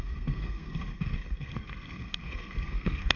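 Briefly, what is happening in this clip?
Dog sled running over packed snow: a steady rumbling hiss of the runners on the trail, with wind on the microphone and a few sharp clicks and knocks scattered through.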